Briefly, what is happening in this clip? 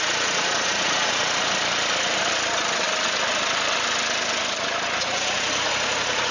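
Tractor diesel engine running steadily under load while pulling a reversible mouldboard plough through dry soil.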